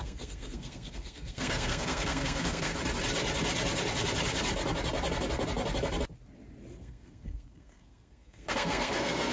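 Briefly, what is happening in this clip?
Cured resin pieces being sanded: several short bursts of scratchy rubbing on sandpaper and grinding from a small cordless rotary tool with a sanding bit, separated by pauses.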